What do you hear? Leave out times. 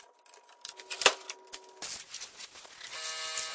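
Small high-speed rotary tool whining as it grinds into a plastic dash bezel.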